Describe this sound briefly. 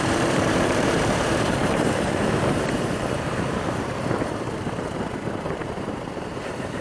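Motorcycle ride: wind and road noise over the bike's engine running steadily at cruising speed.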